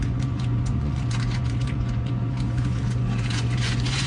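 Plastic zip-top bag crinkling and rustling in the hands as frosting and food colouring are squished together inside it, the crinkling growing louder near the end, over a steady low hum.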